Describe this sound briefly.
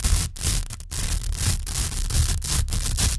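Hook-and-loop (Velcro) tape, a blue loop strip and a white hook strip, worked close on the microphone: a continuous loud, crunchy, scratchy crackle broken by many brief gaps.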